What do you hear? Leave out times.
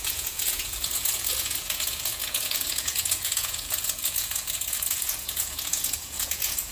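Macaroni and egg sizzling in a wok over a gas flame, while a slotted wooden spatula scrapes and knocks against the metal pan as the food is stirred.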